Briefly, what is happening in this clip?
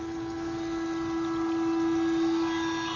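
A 12-volt 1100 GPH electric bilge pump running submerged in a bucket, pumping the water out, with a steady motor hum.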